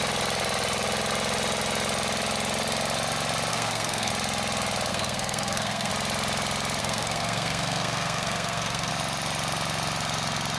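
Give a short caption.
Allis-Chalmers B12 garden tractor's 12 hp Briggs & Stratton engine running steadily under load as it pulls a cultivator through garden soil, its note wavering slightly with the load.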